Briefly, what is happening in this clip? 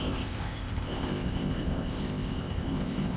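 Loud, steady rumbling vehicle noise with a thin high whine that comes and goes.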